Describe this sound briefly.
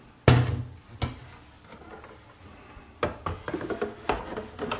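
Water pouring from a filter jug into an espresso machine's plastic water tank, filling steadily.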